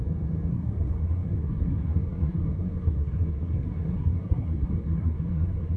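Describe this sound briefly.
Airbus A319-100 cabin noise in flight, heard inside the cabin by a window over the wing: a steady, loud engine and airflow rumble with a few faint, steady high whines on top.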